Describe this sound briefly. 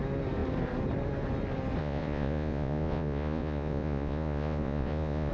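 A Beta 300 RR two-stroke enduro motorcycle's engine, recorded onboard while racing on sand.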